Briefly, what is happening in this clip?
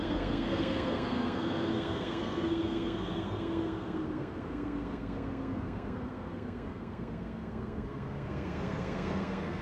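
Electric low-floor tram pulling into a stop and coming to a halt, with a steady electric whine under wheel and street noise.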